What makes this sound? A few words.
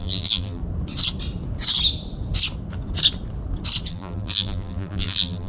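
sparrow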